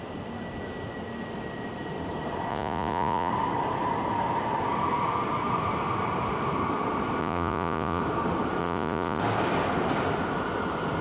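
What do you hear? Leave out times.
Electric tram passing close by: wheels rumbling on the rails with an electric drive whine.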